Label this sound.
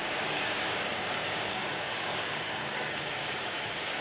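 thermite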